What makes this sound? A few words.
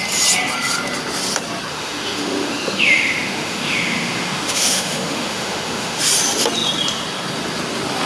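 animal calls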